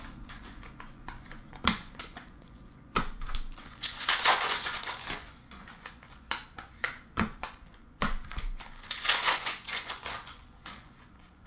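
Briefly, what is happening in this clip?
Trading card pack wrappers tearing and crinkling as packs are opened and cards handled.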